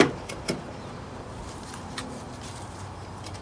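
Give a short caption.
An aluminium beer can being cracked open.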